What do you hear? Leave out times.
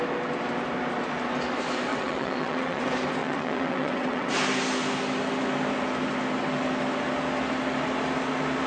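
Volvo B10BLE single-deck bus's rear-mounted diesel engine and driveline heard from inside the saloon while under way.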